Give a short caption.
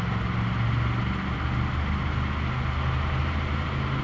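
Steady road-traffic noise.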